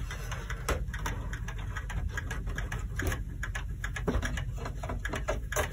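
A c1910 pendulum clock's movement ticking as it runs, a train of light clicks from its escapement, with one louder click about half a second in.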